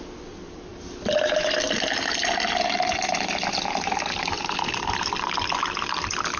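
Coffee poured from a carafe into a stainless steel insulated tumbler. It starts about a second in, and the pitch of the stream rises steadily as the tumbler fills.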